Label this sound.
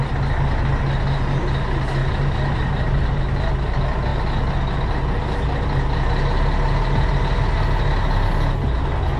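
bus engine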